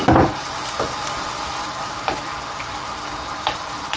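Borscht dressing of tomato and vegetables sizzling steadily in a frying pan, with two knocks just after the start and a few light clinks of a metal spoon stirring it.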